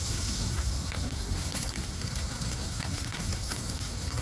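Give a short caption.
A burning heap of dry grass and crop stalks crackling.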